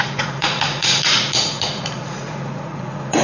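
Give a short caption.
Fork pricking an unbaked pastry base in a pie dish.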